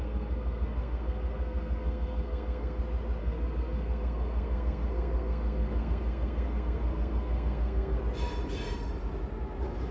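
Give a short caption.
Ex-Victorian Railways X class diesel-electric locomotive X54 running as it rolls slowly along the platform.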